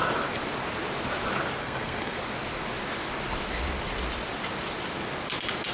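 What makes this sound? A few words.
insect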